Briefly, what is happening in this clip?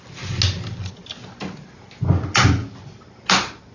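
Wall light switches being flipped.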